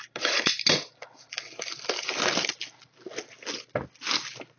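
Plastic shrink wrap being torn and crinkled off a cardboard trading card box, in irregular crackling bursts with a few sharp knocks.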